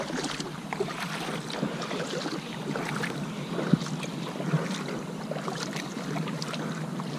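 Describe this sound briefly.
Water splashing and trickling around a fishing kayak as it is paddled, with many small splashes and drips.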